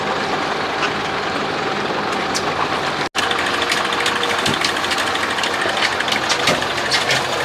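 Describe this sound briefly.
A fishing boat's motor running steadily under way, with water and wind noise along the hull.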